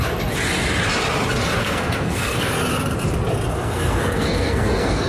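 Union Pacific double-stack intermodal freight train rolling past: a steady rumble and rattle of well-car wheels on the rails, with a faint high squeal coming in near the end.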